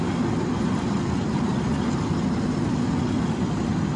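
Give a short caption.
Two 1/8-scale live steam Pacific locomotives running along the track, a steady low running sound with no distinct beat.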